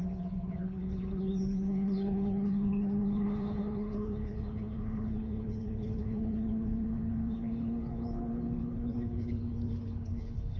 Carrer de les Eres, Masriudoms, Tarragona, Spain - Masriudoms Sant Jaume Birds
Recorded with a pair of DPA 4060s into a Marantz PMD661